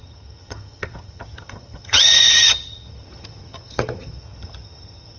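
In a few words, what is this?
cordless drill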